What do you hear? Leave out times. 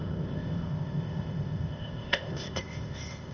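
Steel spoon scraping and clinking against a steel pan as thick custard is scooped out into a ceramic bowl.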